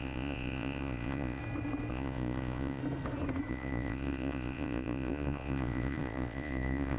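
Motor and propeller of a radio-controlled model T-6 Texan running while the model taxis, a steady drone with a whine whose pitch steps up and down twice as the throttle is opened and eased off.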